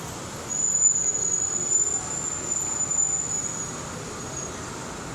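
Model train running on a layout: a steady rumble with a thin, high-pitched whine that starts about a second in and fades out near the end.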